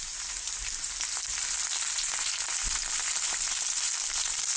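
Onions, green chili and ginger-garlic paste sizzling in hot oil in a kadai, the sizzle growing louder, with light clicks of a metal slotted spoon stirring against the pan.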